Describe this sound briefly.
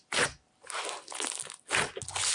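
Hands kneading, folding and pressing a large mass of glittery slime mixed with makeup, eyeshadow and clay. It makes irregular crackling, popping clicks and longer squelching stretches as the slime is squeezed and pushed down.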